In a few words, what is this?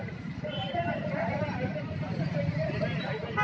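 street crowd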